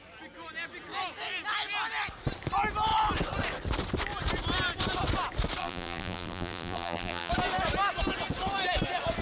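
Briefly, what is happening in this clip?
Indistinct shouting of rugby players calling to each other during open play, a number of voices overlapping.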